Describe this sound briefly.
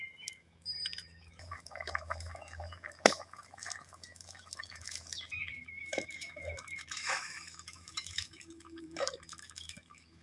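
Crab gravy simmering in a steel kadai over a wood fire, bubbling and popping, with scattered sharp clicks and crackles.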